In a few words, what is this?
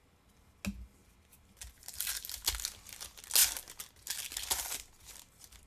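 card pack wrapper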